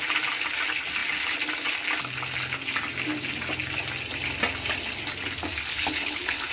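Chicken kebab pieces deep-frying in hot oil: a steady sizzle with scattered crackles and pops, as the pieces, now cooked through on both sides, are lifted out of the oil.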